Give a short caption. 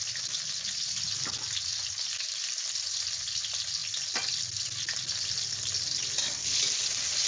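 Oil sizzling steadily in a wok as sliced aromatics are stir-fried, with a metal spatula scraping and clicking against the pan.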